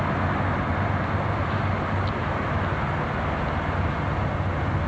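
Steady low rumble of road traffic, with no strokes or changes.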